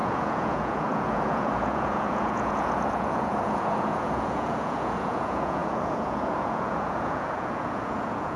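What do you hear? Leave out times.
Steady rushing noise of distant road traffic.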